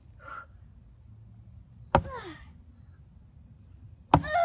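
An axe chopping into a birch log, struck twice about two seconds apart, each strike a sharp single chop. Each chop is followed by a short voice sound that falls in pitch.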